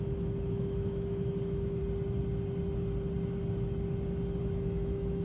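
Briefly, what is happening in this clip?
Airliner cabin noise in flight on approach: a steady rumble of engines and rushing air with a constant drone.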